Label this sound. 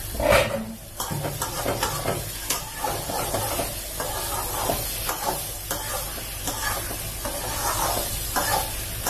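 spatula stirring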